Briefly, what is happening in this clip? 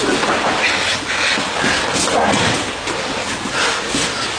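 Grappling on gym mats: irregular scuffs and thuds of bodies moving.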